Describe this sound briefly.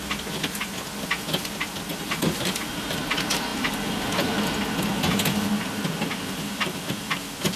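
Chicken wire being worked with pliers in gloved hands: irregular small metallic clicks and ticks as cut wire ends are bent over and pushed through the mesh to join the seam.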